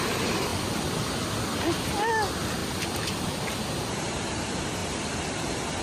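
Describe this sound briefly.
Mountain stream rushing over rocks: a steady, even rush of water.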